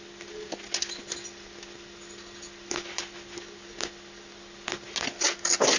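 Sharp snips of side cutters trimming thin drain wires, then the clicks and clacks of a hand wire stripper removing their insulation, a quick run of clicks near the end.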